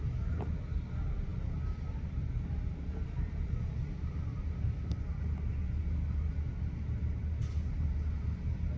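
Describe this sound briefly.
Boeing 777's twin jet engines heard from the ground as the airliner climbs away after takeoff: a steady low rumble.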